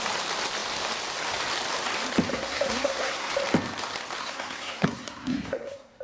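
Audience applauding at the end of a talk: dense, steady clapping that starts at once and dies away near the end.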